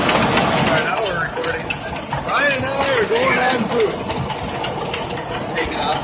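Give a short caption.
A wooden roller coaster train being hauled up the chain lift hill, with a steady rattle and rapid irregular clacking from the lift chain.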